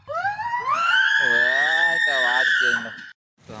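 A person screaming: one long high-pitched cry that rises in pitch, is held for about two seconds, and cuts off abruptly near the end. Other voices talk underneath.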